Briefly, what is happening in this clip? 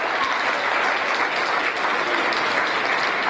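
Congregation applauding steadily, a dense, even clapping.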